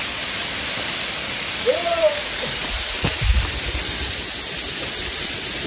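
A thin, low-flow mountain waterfall spattering down over rock in sparse streams: a steady, even hiss of falling water, with a few low thumps near the middle.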